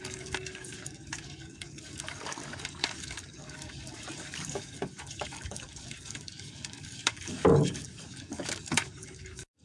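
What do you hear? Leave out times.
Sea water lapping and slapping against the hull of a small wooden outrigger boat.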